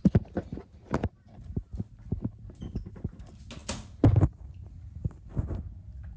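Irregular thumps of footsteps and a handheld phone being jostled while someone walks. About four seconds in there is one louder clatter as a brass door knob is turned and the door is opened.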